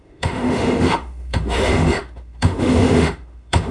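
Hand file rasping across the steel bit of a Council Tool Hudson Bay axe in steady strokes, about one a second: three full strokes, then a fourth starting near the end. The file is reprofiling the axe's bevel, worked heel to toe for an even grind.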